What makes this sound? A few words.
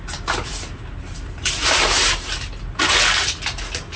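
plastic bag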